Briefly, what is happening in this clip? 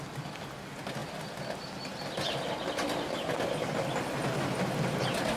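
Miniature 7.25-inch gauge train approaching on the curve and running in close, its wheels rattling and clicking over the track. It grows steadily louder.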